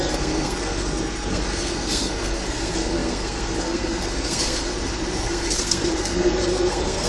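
Interior ride noise of a Skoda electric trolleybus under way: a steady low hum and rumble from the electric drive and the road, with a few light rattles.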